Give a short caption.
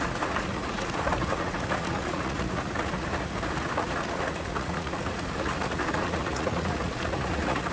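Steady heavy rain during a severe thunderstorm.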